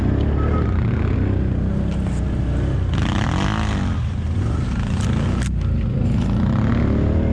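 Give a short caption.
ATV engine running under load on a climb, its pitch rising and falling as the throttle is worked.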